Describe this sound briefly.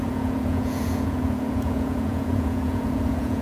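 Steady low hum with one constant tone over a low rumble.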